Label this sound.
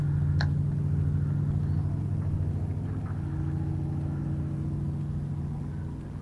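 engine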